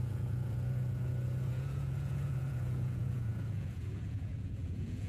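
Off-road vehicle engine running at steady revs, then easing off about three and a half seconds in.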